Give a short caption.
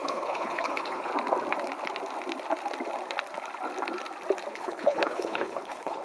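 Muffled underwater water noise picked up by a submerged camera: continuous gurgling and sloshing with many short clicks scattered through it.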